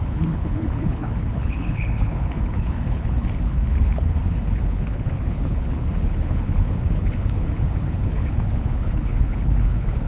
Poznan, Wilda district, yard of closed car school - contact microphones
sounds of ants in their hill. someone had JrF contact microphones plugged into their zoom recorder and left headphones on the ground. recording is made by placing sony d50 mics into one of the earpieces of the headphones. the surrounding sound got picked up anyway. Chris Watson unwittingly cutting into my recording by talking to other workshop participants.